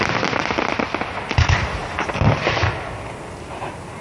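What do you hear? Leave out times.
Aerial firework shells bursting in a string of sharp bangs at irregular intervals.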